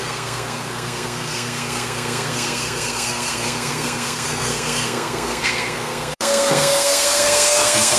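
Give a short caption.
Rotary floor machine scrubbing chemical stripper into a waxed terrazzo floor, a steady low hum.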